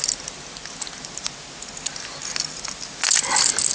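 Handling noise from a hard plastic fishing lure and its clear plastic packaging: a short plastic crinkle at the start and another about three seconds in, with a few light clicks in between.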